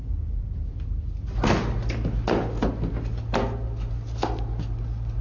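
Four sharp knocks about a second apart, ringing briefly in a small room, over a steady low hum that comes in about one and a half seconds in.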